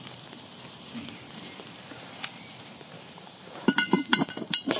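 Cast-iron Dutch oven lid being lifted off with a metal lid lifter: a quick run of sharp metallic clanks and clinks about four seconds in. Before it there is only a faint steady hiss.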